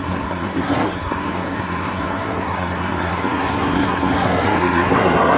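Road traffic noise with a steady low rumble, growing louder toward the end as a car approaches.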